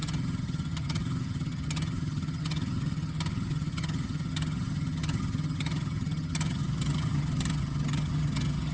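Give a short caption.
Small engine of a walk-behind tiller running steadily at idle while the machine is set to plough depth, with a light irregular rattle over its low hum.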